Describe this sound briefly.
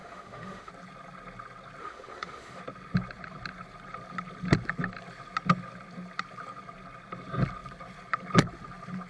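Small sailboat's hull pounding through choppy waves: a steady rush of water and wind with irregular sharp knocks and splashes as waves hit the hull.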